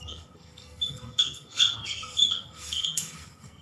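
Whiteboard marker squeaking and scratching across a whiteboard as words are written: several short, high squeaks mixed with scratchy pen strokes.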